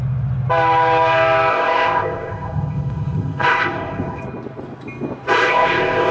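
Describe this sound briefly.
CN freight locomotive's horn sounding for a road crossing: a long blast, a short one.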